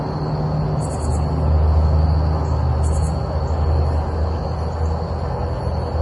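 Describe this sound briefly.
Crickets chirring in a steady, continuous high trill.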